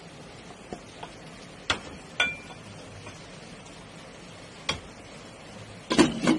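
A spoon clicking and scraping against a plate and the rim of a stainless steel pot as string beans are pushed in, one click ringing briefly like metal. Then, about six seconds in, a glass pot lid clatters four or five times as it is set down on the pot.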